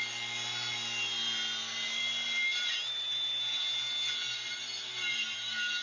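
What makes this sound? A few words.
angle grinder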